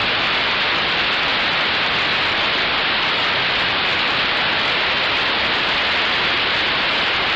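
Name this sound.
static noise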